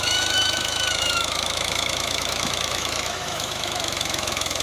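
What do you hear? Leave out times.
Al-Ghazi farm tractor's diesel engine working hard to pull a trolley heavily loaded with sugarcane.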